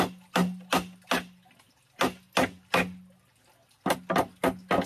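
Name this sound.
hammer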